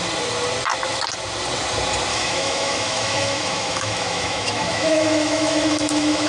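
Sharp clicks and taps of plastic measuring scoops and a metal spoon against a plastic measuring jug and a wooden board as dressing ingredients are tipped in: two or three quick clicks about a second in, then single clicks later. A faint steady hum comes in about five seconds in.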